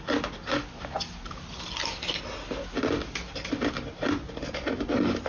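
Hard clear ice being chewed with the mouth closed: irregular crisp crunches as the chunks crack between the teeth, softer for a moment about one and a half seconds in, then louder, fuller crunches from about halfway.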